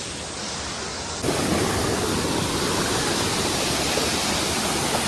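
Mountain water falling and rushing, a steady rush of noise that turns abruptly louder about a second in.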